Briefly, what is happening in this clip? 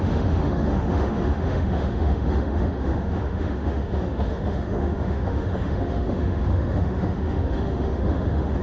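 Covered hopper cars of a CSX freight train rolling past close by.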